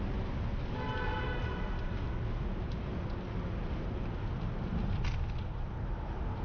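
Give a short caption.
City street noise heard from a moving bicycle: a steady low rumble of wind and traffic, with louder swells of passing sound.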